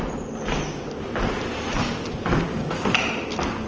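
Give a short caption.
Irregular footsteps and handling knocks as someone walks a handheld camera through empty rooms.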